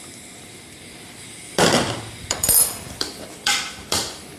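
A utensil knocking against a saucepan while potatoes are mashed with cream: about five sharp, ringing knocks, starting about one and a half seconds in.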